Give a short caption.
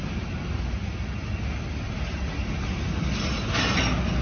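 Freight train of loaded covered hopper cars rolling past: a steady low rumble of steel wheels on rail.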